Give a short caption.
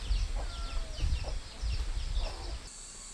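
Chickens clucking and small birds chirping over a low rumble.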